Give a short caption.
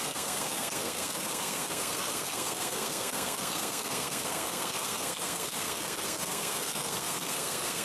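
Steady rain, an even hiss of drops with a few faint individual ticks and no thunder.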